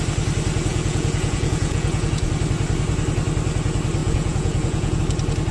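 A small engine running steadily at idle, a fast, even low throb, with a constant hiss over it.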